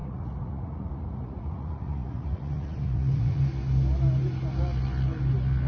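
A steady low engine hum, growing louder about two and a half seconds in, with faint indistinct voices over it.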